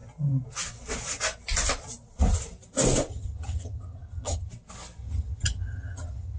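Handling and movement noise: a string of short, irregular knocks and rustles as the phone is moved and the person shifts about, the most of them in the first half.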